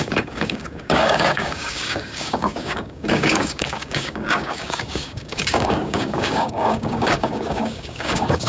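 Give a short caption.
A Canon PIXMA G3270 inkjet printer's internal mechanism hums steadily.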